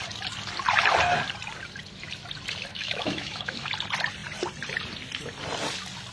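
Shallow water in an inflatable kiddie pool splashing and trickling as a toddler moves in it and water pours from a small toy in her hands, with irregular small splashes and a louder moment about half a second in.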